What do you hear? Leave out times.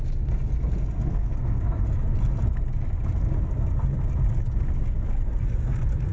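Car driving on a gravel road, heard from inside the cabin: a loud, steady low rumble of engine and tyres on loose gravel.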